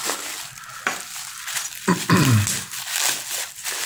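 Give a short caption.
Plastic bubble wrap crinkling and crackling in irregular bursts as hands unwrap a bicycle brake caliper from it.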